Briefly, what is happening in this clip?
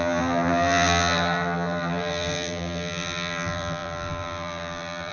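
O.S. Max 46 AX two-stroke glow engine of an RC CAP 232 model plane throttling up for takeoff.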